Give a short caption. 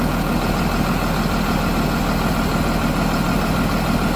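2009 Kenworth T270's PACCAR six-cylinder diesel engine running in the open engine bay, just after starting.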